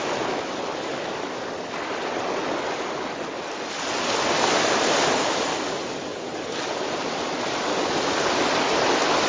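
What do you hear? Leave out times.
Small ocean waves breaking and washing up a sandy beach.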